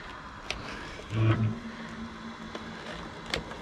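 Light clicks and knocks as hands handle the plastic Arrma Typhon 6S RC buggy, over steady outdoor hiss. A brief low hum comes about one and a half seconds in, then a faint steady tone trails off.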